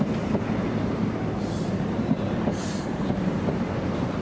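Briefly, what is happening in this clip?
Intercity 125 (HST) running past.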